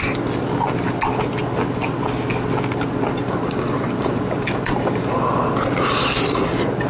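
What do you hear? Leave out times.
Close-miked biting and chewing as meat is gnawed off a bone held in the hands: irregular sharp clicks and crunches of teeth and mouth.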